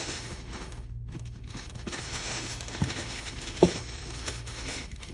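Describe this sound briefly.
Clear plastic wrapping on a handbag's chain strap crinkling as it is handled, in two long stretches, with a few sharp clicks and knocks between them.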